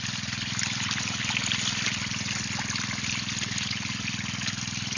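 Water pouring steadily from the end of an irrigation hose into a furrow, with a steady low motor hum underneath.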